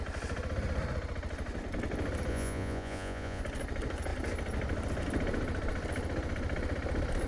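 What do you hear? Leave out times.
BMW G650GS motorcycle's single-cylinder engine running at low speed with an even, rapid beat as the bike is ridden slowly over a rough grass track, with a few light clicks and rattles.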